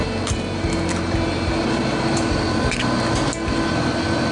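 Steady hum of kitchen background noise with a few light clicks of utensils. Near the end, liquid egg yolk slides with a soft squish out of a tub into a stainless steel bowl.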